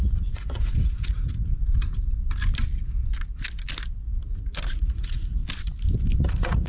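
Dry dead branches snapped by hand for firewood: a run of sharp cracks and splintering, several each second, over a low steady rumble.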